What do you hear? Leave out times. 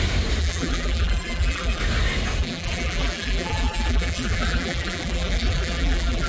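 Freight cars of a Norfolk Southern manifest train rolling past: a steady low rumble of wheels on rail with irregular clicks, and a few brief high-pitched wheel squeals.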